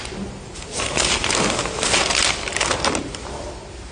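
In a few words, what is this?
paper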